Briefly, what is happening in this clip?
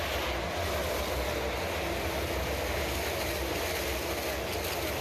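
A pack of NASCAR Cup cars' V8 engines running at speed down the front stretch.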